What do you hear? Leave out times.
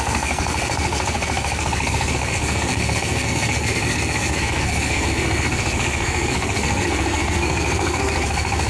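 Power rice thresher running steadily under load as rice sheaves are fed in: a loud, rapid, unbroken mechanical clatter.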